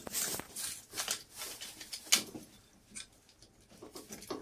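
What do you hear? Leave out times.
Metal clinking and knocking as a conductor marking light is handled and clamped onto a stranded aluminium conductor: its steel chain and aluminium clamp parts rattle against each other.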